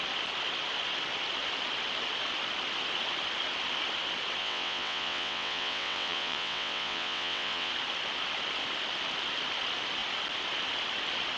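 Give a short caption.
Steady rush of river water pouring over a low waterfall and through shallow riffles, an even hiss.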